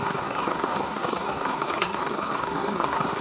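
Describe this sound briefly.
Electric food processor motor running steadily as it blends pumpkin, bulgur and flour into kibbeh dough, with a couple of faint clicks.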